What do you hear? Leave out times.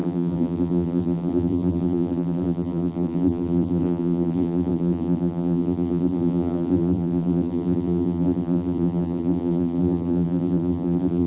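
Steady in-flight cabin noise inside an Airbus A320: a constant low rush of airflow and engine noise, unchanging throughout.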